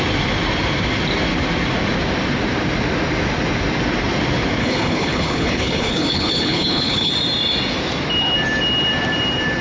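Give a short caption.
Z50000 Francilien electric train rolling into the platform and braking to a stop.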